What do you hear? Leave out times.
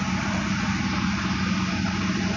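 KSRTC bus engine running with a steady drone heard from inside the cabin.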